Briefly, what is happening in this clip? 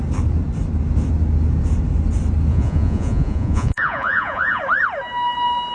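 Wind buffeting and road rumble from a car driving with a window wide open.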